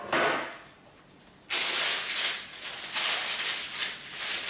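A brief knock about half a second in, then baking paper rustling and crinkling for about three seconds as a freshly baked cake on its paper is pulled into place on a wire cooling rack.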